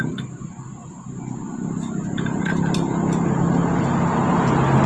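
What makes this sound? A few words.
metal parts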